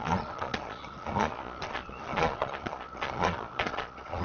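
Repeated short clicks and knocks, one to two a second, from the spring head of a manual Carefree RV awning as its spring tension is let off by hand with locking pliers.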